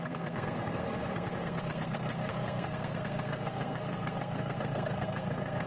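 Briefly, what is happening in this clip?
Vespa PX scooter's two-stroke single-cylinder engine running under way.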